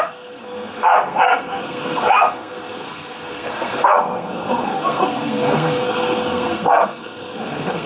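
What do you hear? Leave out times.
Beagle–German Shepherd mix puppy barking over and over, in quick runs of two to four barks with short gaps between, over a faint steady hum.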